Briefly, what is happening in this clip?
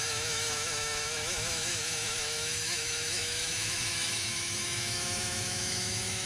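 Racing kart engine at speed, from an onboard camera: its note wavers.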